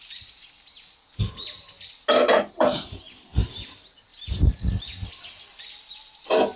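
Stainless steel cooking pot set down on a gas stove's metal burner grate with several clunks and scrapes, then its glass lid clattering into place near the end.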